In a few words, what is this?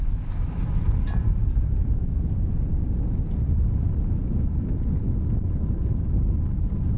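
e-bike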